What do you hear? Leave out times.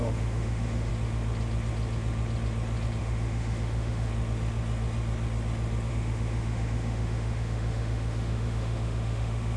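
A steady, unchanging low hum with a buzz of evenly spaced overtones over a faint hiss, like electrical or machine noise in the room or the recording.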